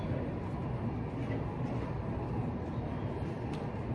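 Steady low rumbling background noise in a gym, even and unbroken, with no distinct events.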